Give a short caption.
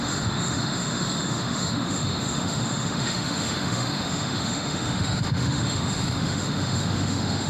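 A chorus of night insects: steady high trilling with an even, rhythmic pulse on top. A low steady rumble sits underneath, with a few faint knocks.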